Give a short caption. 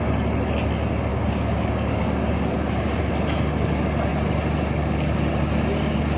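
Roll-on/roll-off car ferry's diesel engines running with a steady low drone as it pulls away from the dock.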